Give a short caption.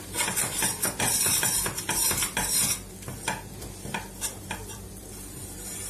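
Metal spoon scraping and clinking against a small stainless steel saucepan, stirring flour as it toasts in olive oil.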